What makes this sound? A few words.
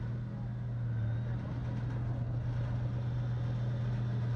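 bulldozer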